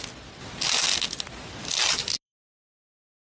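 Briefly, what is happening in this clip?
Hands squeezing and breaking apart a dry, crusty crumbly material, giving clusters of crackling crunches and crumbling.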